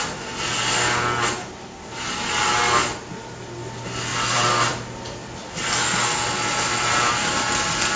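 Corded electric hair clippers buzzing as they shave through long hair on a man's head. The buzz swells and fades several times, then holds steady over the last couple of seconds.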